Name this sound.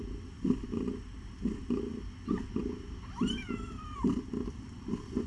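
kitten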